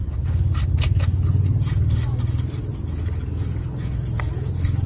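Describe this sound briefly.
Small clicks and scrapes of gloved hands working at a scooter's gear-case drain bolt.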